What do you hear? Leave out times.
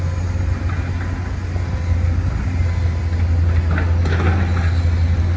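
Outdoor ambience: a steady, fluctuating low rumble with a faint steady hum, and a few brief faint sounds scattered through it.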